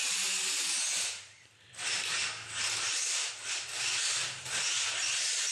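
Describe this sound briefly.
Tamiya Hotshot RC buggy with a brushless motor driven in repeated bursts of throttle: a high-pitched motor whine and tyre noise on a concrete garage floor as it spins circles.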